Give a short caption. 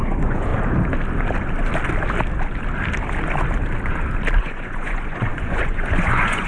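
Water splashing and rushing around a surfboard as a surfer paddles, hands stroking through the water beside the board-mounted camera.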